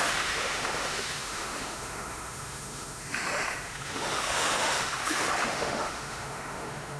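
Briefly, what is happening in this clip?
Sea waves washing onto a shore.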